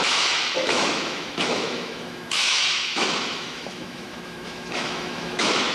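Drill team working rifles and boots on a wooden floor: about nine sharp knocks and slaps at uneven intervals, each ringing on in the hall's echo, with a heavier, deeper thud near the end.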